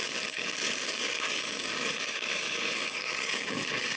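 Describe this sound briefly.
Stick-welding arc running steadily as an electrode is burned along a steel hitch bar, with a few brief dips.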